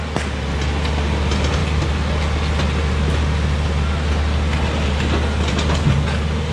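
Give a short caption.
Komatsu PC40 mini excavator's diesel engine running steadily under working load, with a scattering of sharp knocks and clanks as it digs out tree stumps.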